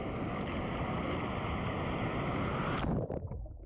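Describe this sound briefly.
Seawater rushing and sloshing around a GoPro camera in the surf, dull and muffled, rising and falling in uneven surges.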